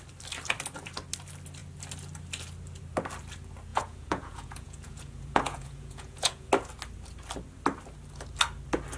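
Homemade borax glitter slime being pressed and squished by hand, giving irregular sticky clicks and pops as it is pushed and pulled apart.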